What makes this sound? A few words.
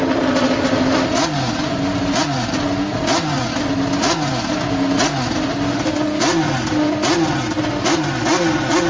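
race car engine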